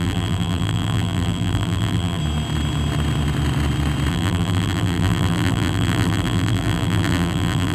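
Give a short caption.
Radio-controlled aircraft's motors and propellers heard from its own on-board camera, running steadily while it hovers low, a loud drone with a high whine that rises slightly now and then.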